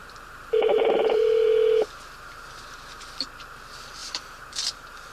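Telephone ringback tone of an outgoing call on speaker: one steady low ring of about a second and a half, starting about half a second in, with a higher buzzy tone over its first part. A few faint clicks follow.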